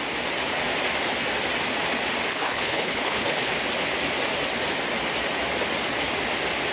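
Small waterfall pouring into a rock pool: a steady rush of falling water.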